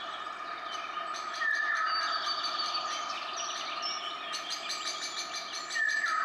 Wyspa Sobieszewska, Gdańsk, Poland - Las ranek
Las ranek rec. Rafał Kołacki
8 June 2015, 04:35